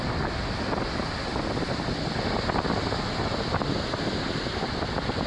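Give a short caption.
Heavy ocean swell breaking into surf against a rock breakwater, mixed with wind buffeting the microphone.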